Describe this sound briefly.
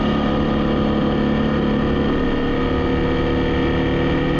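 A vehicle's engine running steadily while driving along a road, its pitch drifting slowly up and down as the revs change.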